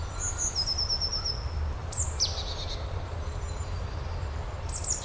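Small forest birds calling faintly over a low background rumble: a quick run of about six high, even notes near the start, a couple of falling calls in the middle and a few more chirps near the end, then the sound cuts off suddenly.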